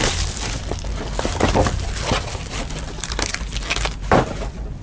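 Plastic shrink wrap crinkling and crackling as it is torn off a sealed trading-card box, with a few sharper snaps.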